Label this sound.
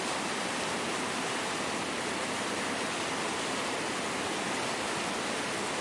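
rapids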